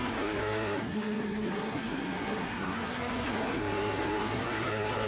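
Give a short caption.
Car engine accelerating through the gears.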